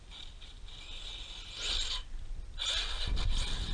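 High electric-motor whine that rises and falls in pitch and swells twice, with a rumble of wind on the microphone late on.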